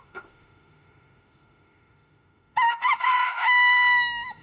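A white broiler-type rooster crowing once, starting nearly three seconds in and ending on a long held note.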